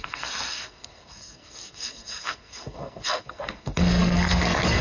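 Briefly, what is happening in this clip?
Pen writing on paper: faint scratching strokes and small taps, with papers shifting now and then.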